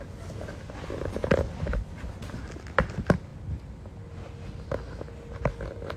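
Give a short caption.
Handling noise as a smartphone is held and moved against the recording phone.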